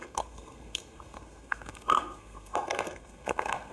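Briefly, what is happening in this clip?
Close-miked biting and chewing of a large block of chalk.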